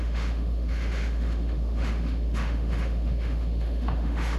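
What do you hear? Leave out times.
A metal spoon scraping and dabbing a white paste onto the paper of a toilet paper roll, with its spoonfuls taken from a glass dish. This gives irregular soft scratchy rubbing strokes over a steady low hum.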